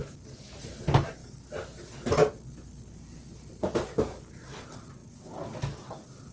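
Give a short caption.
Hand rummaging through foam packing peanuts in a cardboard shipping box, with irregular rustling and scattered knocks.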